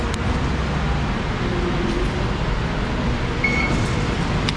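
Steady loud rumble of passing vehicles, with a short high beep a little before the end.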